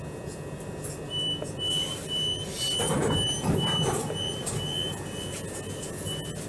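Train door-closing warning beeps: a high beep repeating a little over twice a second, about a dozen times. Partway through the sliding doors shut with two heavy thuds, over the carriage's low hum.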